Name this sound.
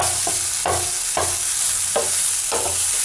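spatula stirring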